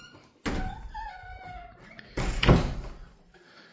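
Bifold closet doors being pulled shut: a thud about two-thirds of a second in, a squeak as they move, then a louder thud around two and a half seconds in.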